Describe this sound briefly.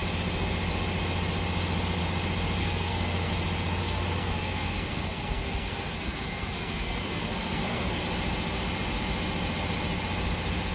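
Leyland National 2 single-deck bus's diesel engine heard from inside the saloon while the bus is under way, a steady low drone.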